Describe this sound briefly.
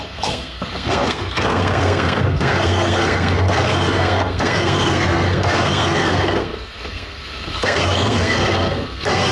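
Small electric food chopper running in pulses as its blades chop red onions in a glass bowl.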